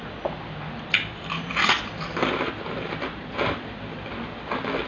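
A person chewing a mouthful of food with the hand close to the mouth, irregular crunchy, crackly bites, the loudest about two seconds in.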